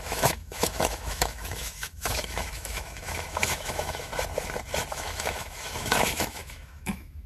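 Paper banknotes rustling and crinkling as a stack of cash is flipped through and counted by hand, with many quick crisp flicks. The rustling fades out shortly before the end.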